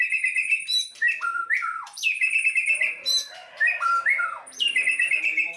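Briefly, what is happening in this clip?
White-rumped shama (murai batu) singing loudly in repeated phrases. Each phrase is a sharp rising sweep running into a rattling trill, with falling whistled notes between phrases.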